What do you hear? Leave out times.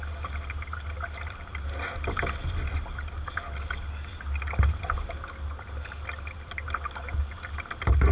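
Kayak on the water, heard from a camera on its bow: water splashing and lapping against the hull over a constant low rumble.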